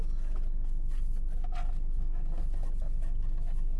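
A cardboard snack box being handled, with faint scrapes and light taps, over a steady low hum.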